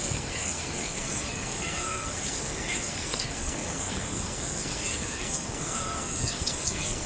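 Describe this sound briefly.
Steady high-pitched shrill of a cricket or insect chorus.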